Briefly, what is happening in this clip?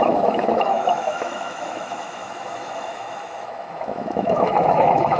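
Scuba diver's regulator breathing heard underwater: three long, loud bursts of bubbling exhalation, separated by two quieter inhalations with a faint high hiss from the regulator.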